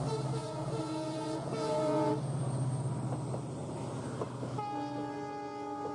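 Indian Railways diesel locomotive sounding its horn in several blasts that change pitch over the heavy run of its engine as it passes close by, then the coaches' wheels clicking over the rail joints as they roll past, with a steady tone from about four and a half seconds in.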